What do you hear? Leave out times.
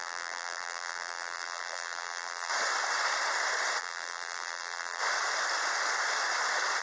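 Steady rushing noise.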